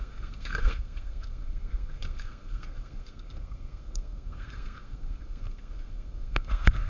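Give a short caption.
Handling noise of a handheld camera being moved low over rock: irregular scrapes, clicks and knocks, with a low rumble of wind on the microphone.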